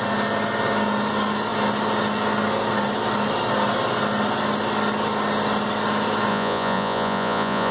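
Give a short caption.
Tractor engine running steadily under load while pulling a field cultivator, heard from inside the cab.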